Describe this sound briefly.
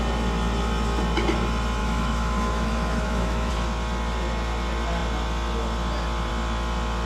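Steady low roar and hum of glassblowing furnaces running, with faint background voices.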